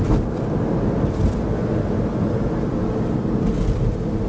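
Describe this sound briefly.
Steady road and engine rumble inside a moving car, with a few light knocks from bumps in the road.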